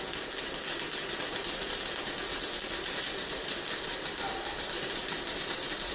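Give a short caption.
Stick-welding arc from a 2 mm E6013 electrode at about 50 amps, crackling and hissing steadily as one continuous butt-weld bead is laid on 2 mm steel sheet.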